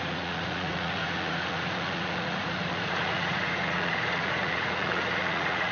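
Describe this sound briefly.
Truck-mounted borewell drilling rig running steadily while drilling.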